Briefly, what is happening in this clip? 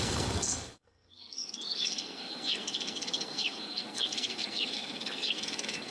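Outdoor birdsong ambience of repeated short chirps over a soft background hiss.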